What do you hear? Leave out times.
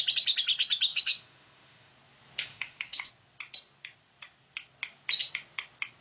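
Pastel yellow lovebird singing.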